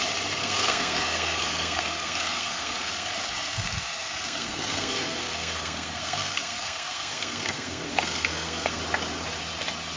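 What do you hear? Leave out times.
Onion, garlic, ginger and green-chilli paste sizzling in hot mustard oil in a karahi, stirred with a wooden spatula that makes small scrapes and clicks.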